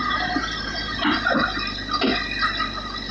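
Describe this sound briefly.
JCB tracked excavator running, its diesel engine and hydraulics giving a steady hum with a whine.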